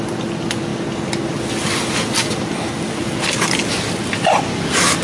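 Cats chewing and crunching food pieces off a tiled floor: a few short, faint crunches, the loudest about three-quarters of the way through.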